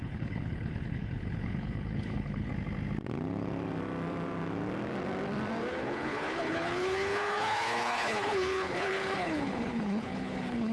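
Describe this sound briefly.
Suzuki GSX-R750 inline-four engine rumbling at idle.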